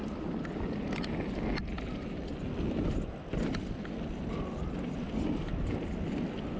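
Mountain bike riding down a muddy trail: steady tyre noise and wind rushing over the microphone, with scattered clicks and knocks from the bike rattling over bumps.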